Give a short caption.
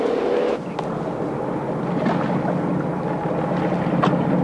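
Boat engine running with a steady drone.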